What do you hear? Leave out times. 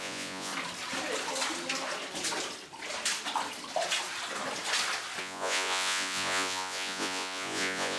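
Several people walking in rubber boots through shallow water on a stone tunnel floor: a steady run of splashing, sloshing footsteps.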